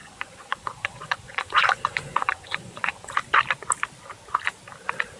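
An orange-and-blue fork clicking and scraping against the inside of a steel pot while stirring hot chocolate: many small irregular clicks, faint.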